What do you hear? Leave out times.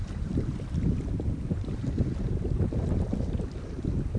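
Strong wind buffeting the microphone with a steady low rumble, over choppy lake water splashing around a canoe.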